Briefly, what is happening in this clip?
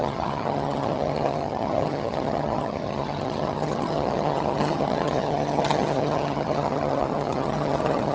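Suitcase wheels rolling over a hard terminal floor: a steady rumble with a few light clicks.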